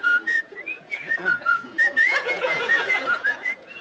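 A man whistling a tune without puckering his lips. It is a run of short, clear notes that hop up and down, with brief gaps between phrases.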